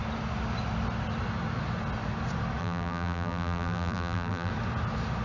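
Steady low rumble with a faint constant hum and no distinct events: outdoor background noise.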